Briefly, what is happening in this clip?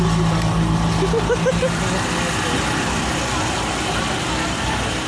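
Street traffic running steadily past, with people's voices talking in the background.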